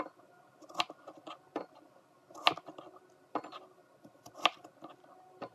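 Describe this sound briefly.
Chef's knife slicing a hard persimmon and knocking down onto a wooden cutting board.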